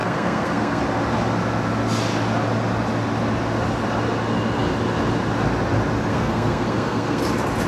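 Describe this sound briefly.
Inside an R160 subway car running along the track: a steady rumble of steel wheels on rail under a constant drone from the car's running gear, with a few faint clicks.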